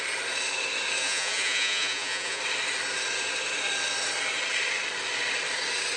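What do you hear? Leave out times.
Bandsaw cutting the kerf slot into the eye end of a wooden axe handle.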